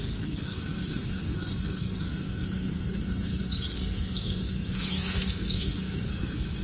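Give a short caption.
Small birds chirping in quick runs of short, high, falling notes, several runs with pauses between, over a steady low hum of dawn ambience.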